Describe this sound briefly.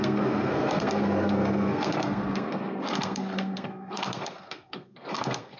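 A spark plug grounded on a motorcycle's cylinder head, snapping with sharp clicks as the engine is turned over: the CDI ignition is giving spark again after a new CDI unit has been fitted.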